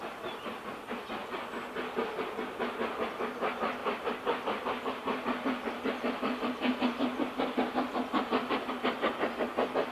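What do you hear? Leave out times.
Steam locomotive working hard, its exhaust beats coming in a quick, steady rhythm and growing steadily louder as it approaches.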